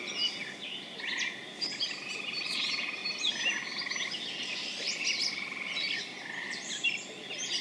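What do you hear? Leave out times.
Spring frog chorus in a marsh, with spring peepers and gray treefrogs among the callers: many short, high peeps and chirps overlapping without a break.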